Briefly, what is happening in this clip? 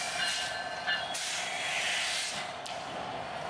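Bangladesh Railway diesel locomotive hauling passenger coaches slowly over worn, poorly jointed track, its engine running steadily.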